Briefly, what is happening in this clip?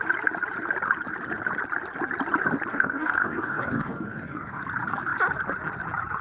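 Water heard by a submerged camera.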